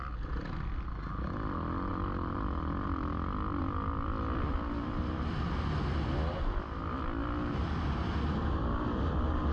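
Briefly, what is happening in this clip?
Dirt bike engine heard from the bike's own onboard camera, revving up and down as the rider accelerates and shifts, its pitch rising and falling again and again.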